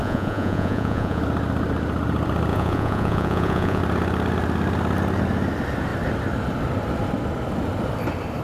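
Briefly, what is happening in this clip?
Harley-Davidson V-twin motorcycle engine running under way, heard from the bike with wind noise.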